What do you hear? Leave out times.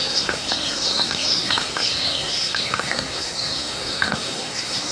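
Songbirds singing over one another, a dense run of high chirps and trills, with scattered sharp clicks.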